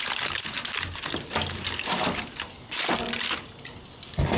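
Aluminium foil crinkling as a foil-wrapped parcel is handled and set down on a charcoal grill's grate: irregular crackles, one louder about three seconds in.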